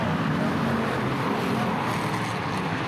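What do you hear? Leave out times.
Engines of a field of Pure Stock race cars running steadily as the pack circles a short oval, with an indistinct voice underneath.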